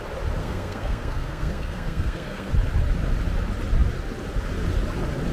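Small waves washing and splashing over volcanic rocks at the water's edge, a steady hiss that swells and falls, with wind buffeting the microphone in uneven low gusts.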